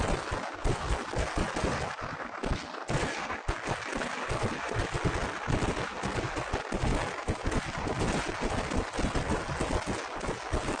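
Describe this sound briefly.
Pooram vedikettu fireworks firing as an unbroken rapid barrage, the bangs and cracks so close together that they run into one another with no pause.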